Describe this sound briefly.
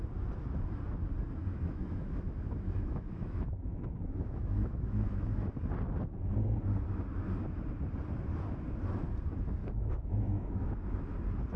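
Wind buffeting the microphone of a moving motor scooter, over the steady running of the Yamaha Cygnus 125's single-cylinder engine.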